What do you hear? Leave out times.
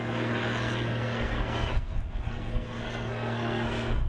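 Mercedes-Benz MB Trac 1500's six-cylinder turbo diesel running hard under load, pulling the tractor-pulling sledge.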